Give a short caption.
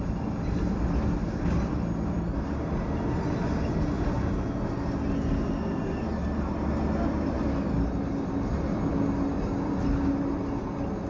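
The Cummins ISL9 inline-six diesel engine and Voith D864.5 automatic transmission of a 2015 Gillig Low Floor 40-foot bus, running while the bus is under way. It is a loud, steady drone with whining tones that shift in pitch as the bus goes.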